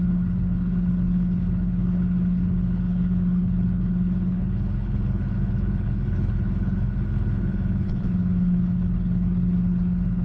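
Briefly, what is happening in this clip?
Kenworth T880 dump truck's diesel engine running steadily, heard inside the cab, while the dump body is being raised with the hoist control.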